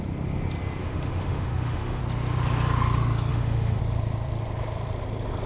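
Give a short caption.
Motor vehicles passing on a road.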